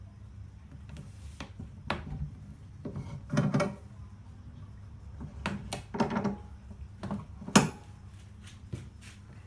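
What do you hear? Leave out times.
Light hand-work sounds of hardwood boards and clamp hardware.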